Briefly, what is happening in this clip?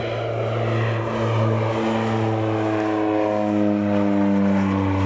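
North American/Rockwell OV-10B Bronco's twin Garrett T76 turboprops droning as the aircraft flies past. The loud propeller drone builds.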